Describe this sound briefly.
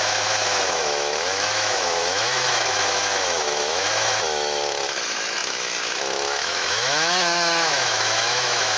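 Chainsaw on an Alaskan chainsaw mill ripping a 1-inch slab lengthwise from a bitternut hickory log, running under full load.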